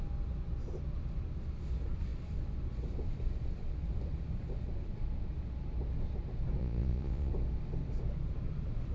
Xinyi District, Taipei - Tze-Chiang Train
Train broadcast messages, from Taipei Station to Songshan Station, Zoom H4n+ Soundman OKM II
Taipei City, Taiwan, 7 November 2013, ~08:00